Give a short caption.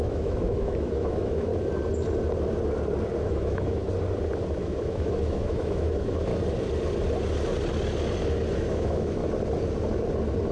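Steady low rumble from riding a bicycle over stone paving: tyre noise and wind on the microphone, unchanging in level throughout.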